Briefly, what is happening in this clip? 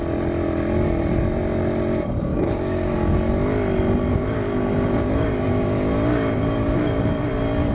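Dirt bike engine running under way, its pitch rising and falling as the throttle changes.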